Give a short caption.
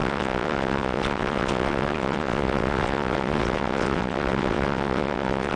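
Steady rushing background noise, with faint scattered clicks from chewing and from fingers mixing rice on a metal plate.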